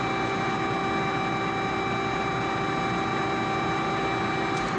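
Hydraulic plate shear's motor and pump running steadily, a constant machine drone with a steady whine, until it cuts off near the end.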